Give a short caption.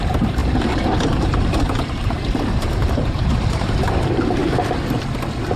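Steady wind buffeting the microphone over the low rumble of a small boat rocking on a rough sea. Scattered light clicks and knocks come from bait fish being unhooked and handled on the deck.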